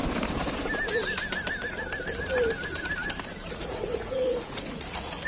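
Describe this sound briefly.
Domestic pigeons cooing, with many short low calls overlapping as a flock feeds on grain.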